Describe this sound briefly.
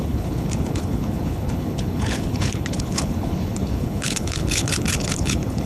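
Steady rushing of a waterfall behind a crackling wood campfire, with clusters of sharp crackles and paper crinkles as the raw steak is patted down on parchment paper.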